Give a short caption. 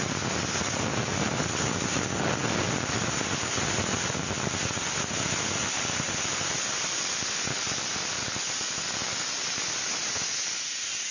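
Aluminium pressure cooker on a gas burner whistling: steam jets from the weight valve in one long, loud, steady hiss.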